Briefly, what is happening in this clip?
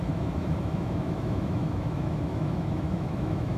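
Steady cabin noise of a Boeing 777-200 airliner in flight, heard from inside the cabin: a constant deep rush of engine and airflow with no change in pitch or level.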